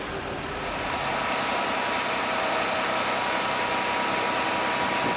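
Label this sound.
concrete mixer truck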